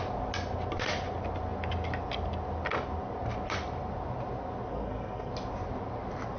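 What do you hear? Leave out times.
Crisp plastic clicks and taps from a trading card in a soft sleeve being handled and slid into a rigid plastic top loader.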